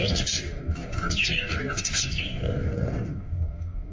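Budgerigars chirping in quick bursts of high calls that stop a little after three seconds in, over a steady low hum.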